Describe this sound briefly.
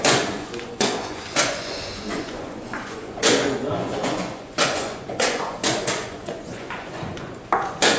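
Wooden chess pieces clacking down on the board and chess clock buttons being pressed in quick alternation during a blitz game, as short sharp clicks throughout, over indistinct background voices.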